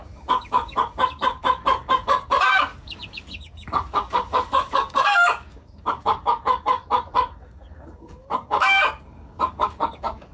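Young chickens clucking in quick runs of about five or six calls a second, with a louder squawk four times, about every three seconds.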